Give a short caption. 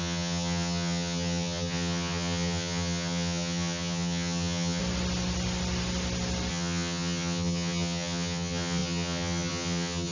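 VHS tape playback noise: a steady hiss with a low mains hum and its overtones underneath.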